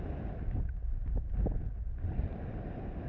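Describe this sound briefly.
Airflow rushing over a paraglider pilot's camera microphone in flight.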